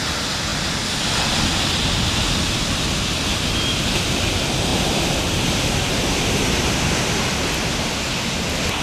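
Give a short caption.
Ocean waves breaking and washing up a beach, with wind buffeting the microphone.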